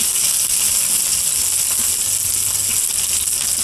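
Marinated red snapper pieces sizzling steadily as they shallow-fry in hot oil on a dosa griddle, with a few light scrapes of a spatula turning the pieces.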